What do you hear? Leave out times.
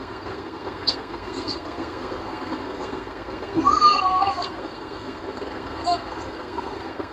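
Eating by hand, chewing with a few short, sharp mouth clicks, over a steady background noise.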